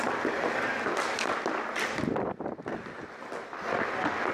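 Ball hockey sticks and ball clacking sharply during play, in quick flurries of hits with a brief lull about halfway.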